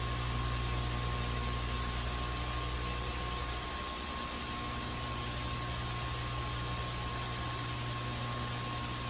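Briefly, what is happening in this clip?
Steady hiss and a constant hum from an old videotape recording.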